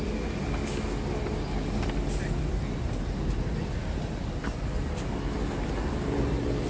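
Steady street traffic: car engines and tyres of passing and waiting vehicles, with a low engine hum under it.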